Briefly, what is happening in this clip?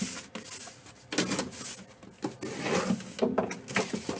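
A cardboard shipping case being cut open with a utility knife, with scraping and rustling of cardboard as the flaps are pulled back and the sealed boxes are worked out.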